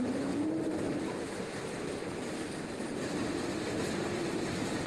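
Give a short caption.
Roach Gator Singulator powered roller conveyor running, cardboard cartons rolling across the rollers with a steady mechanical running noise.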